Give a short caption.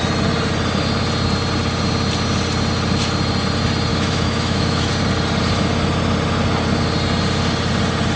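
Bendix BIW 103W front-loading washing machine on its spin cycle: a steady, loud drone of the motor and spinning drum. The owner says the machine has bad drum bearings.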